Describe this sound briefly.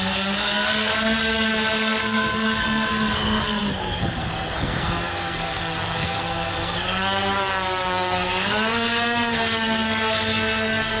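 Twin-engine radio-controlled model Cessna's motors and propellers running while it taxis, the pitch rising and falling several times as the throttle is worked.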